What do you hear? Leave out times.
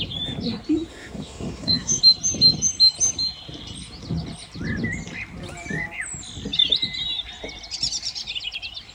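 Small songbirds chirping and singing on and off, in quick series of short, evenly spaced high notes, over scattered low thuds and rustles.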